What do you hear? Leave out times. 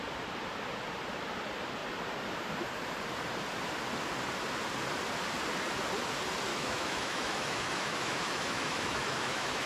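Water of a jungle waterfall cascade rushing down shallow rocky steps: a steady, loud rush.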